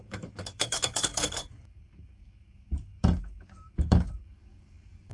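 Bathroom doorknob being jiggled and turned, a quick run of metal clicks and rattles from the knob and latch. A few dull thumps follow, then a steady low rumble takes over near the end.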